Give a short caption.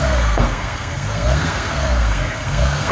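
Off-road 4x4 engines running in the snow, one revving up and down over and over.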